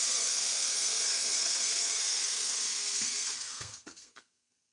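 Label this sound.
power screwdriver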